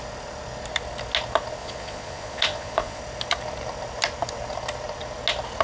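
Buttons on an Insignia portable DVD player being pressed: about nine sharp plastic clicks at irregular spacing, over a faint steady hum.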